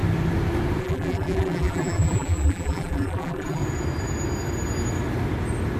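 Cabin noise inside a LiAZ 5292.71 diesel city bus driving at steady speed: an even low rumble of engine and road.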